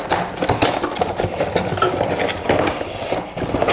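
A small cardboard box being opened by hand, its tucked flaps pulled free: an irregular run of scrapes, rustles and small knocks.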